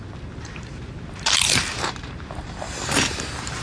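Crunchy PopCorners corn chips being bitten and chewed: a loud cluster of crunches about one and a half seconds in, then single quieter crunches near two and three seconds.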